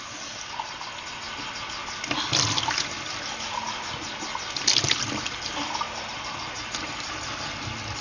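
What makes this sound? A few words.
running water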